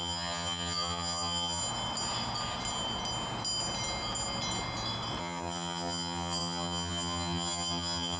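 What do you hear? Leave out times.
Several cowbells on grazing cows' neck straps clanking and ringing irregularly as the cows move their heads.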